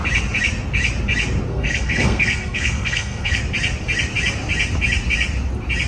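Rapid high-pitched chirping calls repeating about three to four times a second, with brief pauses about one and a half and five and a half seconds in.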